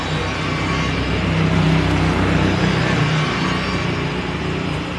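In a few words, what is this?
vehicle engine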